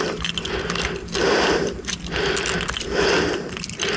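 Soft handling sounds and faint ticks as a treble hook is worked out of a silver arowana's mouth, under a soft rushing sound that swells and fades about once a second.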